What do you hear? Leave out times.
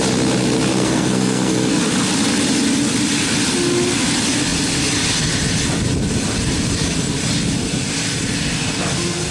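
Pilatus PC-12's Pratt & Whitney PT6A turboprop running at taxi power as the aircraft taxis past: a steady propeller drone with a high turbine hiss.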